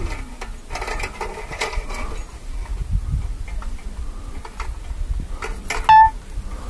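Scattered clicks and knocks over a low rumble of wind and handling, from a climber moving over rock. About six seconds in there is a single brief, loud, high-pitched squeak.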